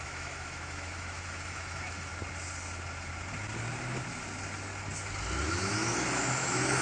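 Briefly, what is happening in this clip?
Heavy V10 diesel engine of a log-laden logging truck pulling away under load. It starts as a low steady hum.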